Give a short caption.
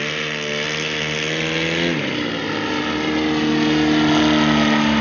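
The Valach VM120B2 120 cc four-stroke twin of a 40% scale Fokker Eindecker model plane, turning a 30x12 propeller, running in flight.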